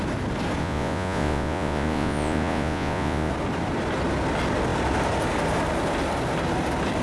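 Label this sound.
diesel locomotive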